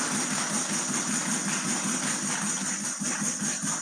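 Congregation applauding, a dense even clapping over a steady wavering low tone, fading out right at the end.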